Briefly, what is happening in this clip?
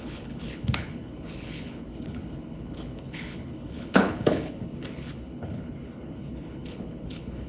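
Knife cutting raw peeled potatoes into chunks in the hand: irregular crisp cuts and small taps as the pieces drop onto a parchment-lined metal baking tray.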